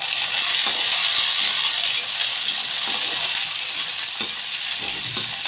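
Chopped onions sizzling in hot oil in a pan while they are stirred. The sizzle swells about half a second in and then settles to a steady hiss, with scattered short scrapes and knocks of the spatula through it.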